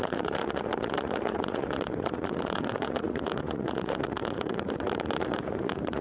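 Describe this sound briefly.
Steady rush of wind buffeting a bicycle's handlebar-mounted camera microphone at about 38 km/h, mixed with the hiss of road-bike tyres rolling on wet pavement.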